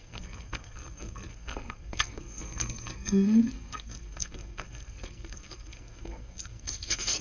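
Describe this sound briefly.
Close-miked chewing and biting of soft steamed buff momos dipped in a wet chutney.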